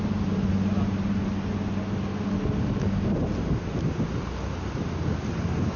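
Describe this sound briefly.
Wind buffeting the camera's microphone in wet, stormy weather, a rough rumbling noise that comes in gusts.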